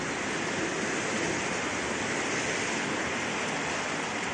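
Steady outdoor hiss of rain and wind.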